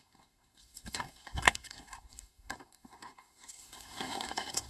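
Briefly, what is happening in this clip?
Dry sticks and brushwood rustling and knocking together as firewood is picked up by hand, heard as scattered crackles and clicks.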